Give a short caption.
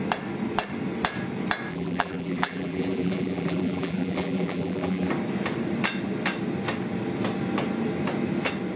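Hand hammer striking a red-hot steel bar on an anvil.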